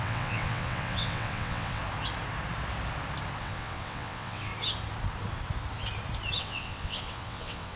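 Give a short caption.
American red squirrel's agitated chatter.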